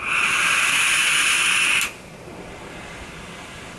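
A draw on a squonk mod's rebuildable dripping atomiser: about two seconds of steady hissing as air is pulled through the bottom airflow past the firing coil, cutting off abruptly, then faint room tone.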